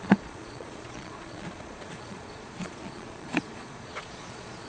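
Honeybees buzzing around an opened Kenya top bar hive, with a few sharp wooden knocks as a blade cuts comb and propolis loose from the hive sides. The loudest knock comes just after the start, and another about three and a half seconds in.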